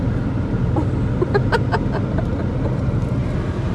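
Steady low hum inside a car's cabin, with a quick run of faint short clicks about one and a half seconds in.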